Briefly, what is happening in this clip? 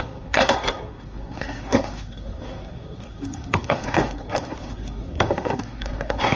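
Clear LDPE plastic bags holding phone accessories crinkling and clicking as they are handled and lifted from a plastic box tray. Several sharp separate clicks.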